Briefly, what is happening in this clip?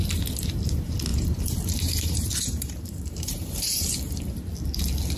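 Close-miked chewing and eating of mutton curry with rice: wet, squishy mouth sounds and smacking.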